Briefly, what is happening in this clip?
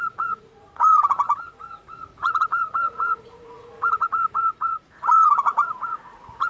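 Zebra dove (perkutut) singing.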